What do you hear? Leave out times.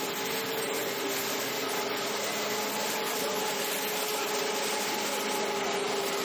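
Clay-preparation machinery in a brick plant running steadily, with belt conveyors carrying clay.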